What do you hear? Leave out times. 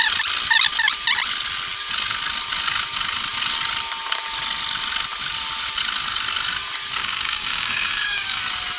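Sandpaper rubbed by hand over the filed backstrap of a Beretta 92FS's aluminium-alloy frame.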